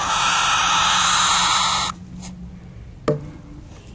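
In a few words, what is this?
cockatiel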